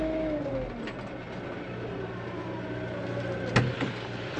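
Kioti tractor's diesel engine running steadily, heard from inside the closed cab. About three and three-quarter seconds in there is a single sharp click as the cab door latch is worked.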